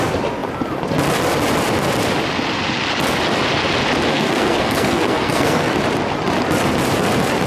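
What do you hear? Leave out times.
Fireworks display: a loud, unbroken volley of firework bursts and crackling, the bangs coming thick and fast.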